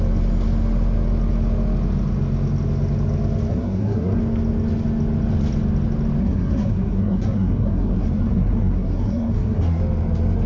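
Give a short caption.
Scania articulated city bus driving, heard from inside the passenger cabin: a steady low engine drone whose pitch rises and falls several times as the bus speeds up and slows, with scattered short clicks and rattles.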